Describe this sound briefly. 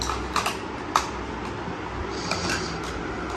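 A few light clicks and taps of makeup items being handled and set down on a table, a compact and brushes among them, over a steady low background hum.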